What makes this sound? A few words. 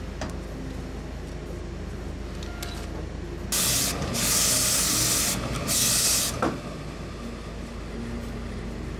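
steam iron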